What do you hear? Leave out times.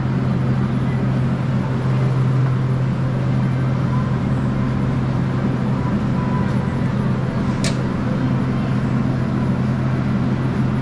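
Steady low hum of a walk-in cooler's refrigeration unit.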